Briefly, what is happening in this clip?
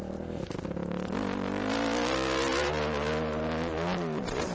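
Motocross bike engine running hard under the rider, revs falling and climbing again as the throttle is rolled off and back on.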